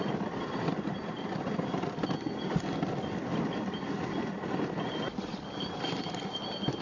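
Dog sled running over a hard, icy packed-snow trail: a steady scraping rumble from the runners. A faint thin high tone comes and goes over it, plainer in the second half.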